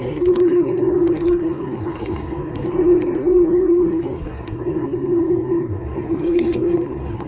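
Steady machine hum with one constant tone over a low rumble, swelling and easing slightly about every two seconds, with a few faint clicks over it.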